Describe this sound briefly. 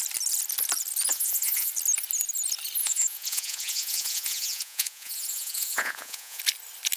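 Clothes hangers sliding and scraping along a closet rod amid rustling clothes, a dense high-pitched scratchy squealing.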